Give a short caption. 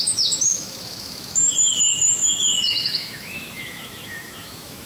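Birds singing.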